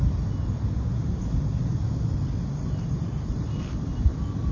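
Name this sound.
insects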